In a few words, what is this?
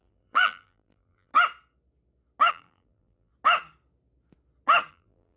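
dog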